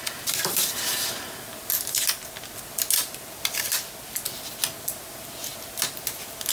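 Hands handling paper, tape and a small magnet on a cutting mat: scattered light clicks and taps, about one or two a second, over a faint steady hum.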